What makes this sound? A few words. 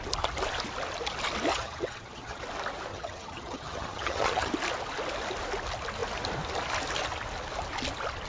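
kayak paddle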